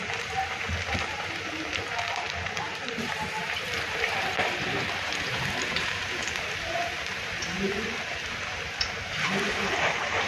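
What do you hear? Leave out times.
Gram-flour pakora batter deep-frying in hot oil in a frying pan, sizzling and crackling steadily. A few sharp clicks stand out.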